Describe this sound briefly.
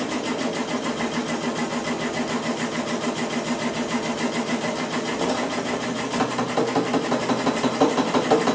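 Old hand-operated Singer sewing machine, converted to run from a 12 V 775 DC motor and belt, stitching cloth: a motor whirr with the needle mechanism's fast, even clatter.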